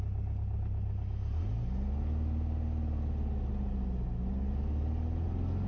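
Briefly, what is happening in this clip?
1973 VW SP2's air-cooled flat-four with dual 40 carburettors and stainless exhaust, heard from inside the cabin while driving.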